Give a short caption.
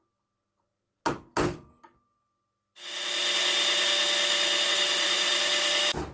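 Hammer striking a steel pin punch to drive out a gear pin of a breast drill: half a dozen separate ringing blows.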